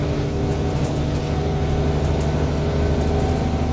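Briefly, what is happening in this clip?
Bus engine and drivetrain heard from inside the passenger saloon as the bus drives along: a steady low drone with a humming tone.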